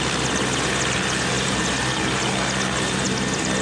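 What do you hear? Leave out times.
AgustaWestland AW101 Merlin helicopter running close by: a steady low rotor thrum under a constant high turbine whine.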